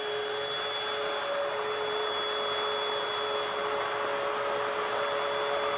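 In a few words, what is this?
stick blender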